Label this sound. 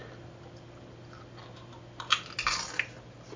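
potato chips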